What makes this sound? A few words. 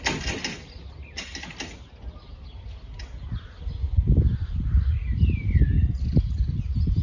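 level crossing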